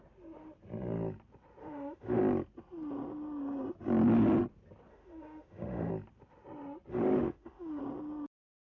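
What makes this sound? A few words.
animal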